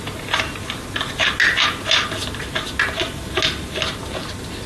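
Small metallic clicks and taps as a compressor's filling valve is threaded by hand onto the G5/8-inch valve of a breathing air bottle, irregular and a few to the second.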